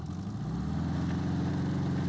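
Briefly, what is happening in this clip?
Volkswagen Type 2 pickup's air-cooled flat-four engine starting.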